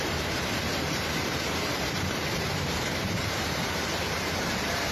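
Fast-flowing floodwater rushing through a street, a steady, dense wash of water noise without a break.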